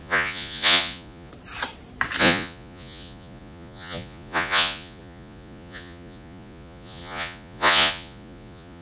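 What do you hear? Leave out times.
Tarot cards being dealt and laid face down one by one on a wooden tabletop.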